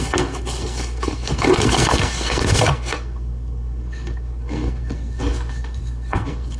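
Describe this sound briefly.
Wooden rolling pin working pizza dough on a board.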